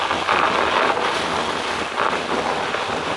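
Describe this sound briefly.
Wind buffeting the microphone of a moving bicycle, over the steady hiss of tyres rolling on packed snow, with a few short louder crunches.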